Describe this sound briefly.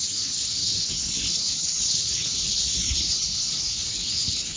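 Summer insect chorus in an open field.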